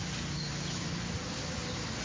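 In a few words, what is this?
cat eating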